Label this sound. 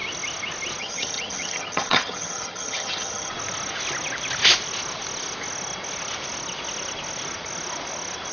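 cricket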